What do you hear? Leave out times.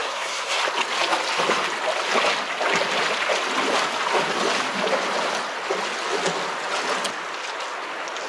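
Shallow, muddy river water rushing steadily over sand.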